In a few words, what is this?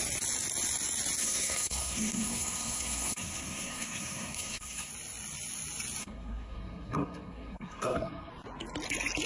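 sizzling meat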